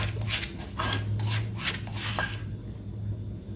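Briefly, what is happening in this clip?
A spatula scraping and tapping against a steel cooking pot as ground spice paste is knocked off into the boiling water: a quick run of short scrapes and knocks.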